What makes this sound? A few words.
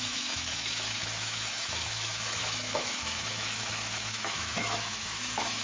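frying pan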